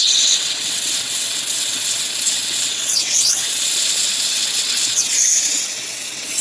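Small jeweler's soldering torch hissing steadily while heating a sterling silver pendant for soldering. The hiss swells near the start and sweeps down and back up in pitch several times.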